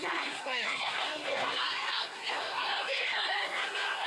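A crowd of children chattering and shouting over one another, many high voices at once with no single speaker standing out.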